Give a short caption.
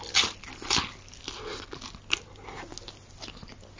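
Close-miked eating of crispy breaded chicken schnitzel.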